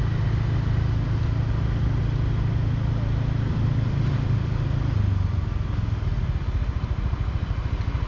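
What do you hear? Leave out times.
Heavy truck engine idling with a steady low rumble.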